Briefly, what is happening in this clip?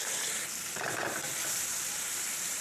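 Steaks and chopped mushrooms sizzling steadily in hot fat in a skillet.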